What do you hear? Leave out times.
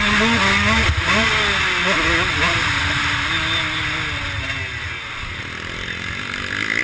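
2012 KTM 150 SX single-cylinder two-stroke motocross engine under hard riding.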